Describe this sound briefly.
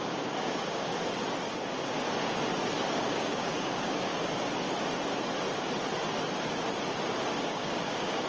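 Steady rush of flowing river water.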